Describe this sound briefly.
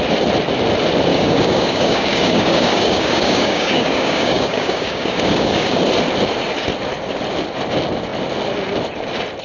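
Wind buffeting the microphone of a camera carried by a cantering horse's rider, with the horse's hoofbeats on turf underneath.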